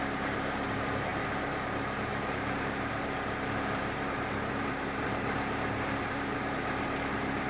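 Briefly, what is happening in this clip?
Kaishan KG940A down-the-hole crawler drill rig running steadily, a constant machine hum with several held tones from its engine and hydraulic drive.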